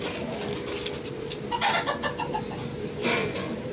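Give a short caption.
Chickens clucking.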